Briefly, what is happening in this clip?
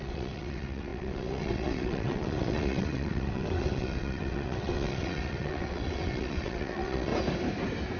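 Freight train cars rolling past close by: a rumble with the repeated clacking of steel wheels, and a steady squeal held under it.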